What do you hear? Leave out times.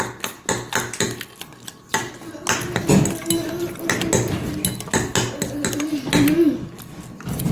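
A plastic spoon clicking and scraping against a plate as macaroni and cheese is eaten fast, together with close-up chewing and mouth sounds.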